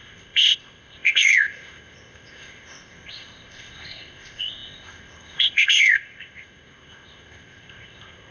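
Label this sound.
bulbul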